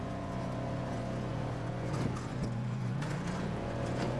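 Polaris RZR side-by-side's engine running steadily under load as it climbs a rutted dirt trail, the note dipping briefly midway, with a few knocks and clatters as the machine jolts over the ruts.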